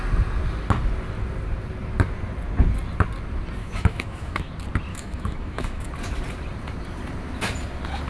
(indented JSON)
{
  "title": "富世村, Sioulin Township - Playing basketball",
  "date": "2014-08-27 13:20:00",
  "description": "Birdsong, Playing basketball, The weather is very hot, Traffic Sound, Aboriginal tribes\nBinaural recordings",
  "latitude": "24.15",
  "longitude": "121.63",
  "altitude": "60",
  "timezone": "Asia/Taipei"
}